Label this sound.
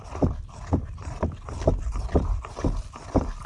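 spoon stirring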